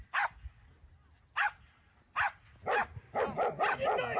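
German Shepherd barking at a decoy in protection work: single loud barks about a second apart, then a fast run of barks from about three seconds in.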